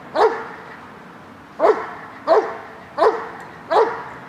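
Large dog barking repeatedly at a crouching stranger: six sharp barks, a pause after the first, then about one every 0.7 s.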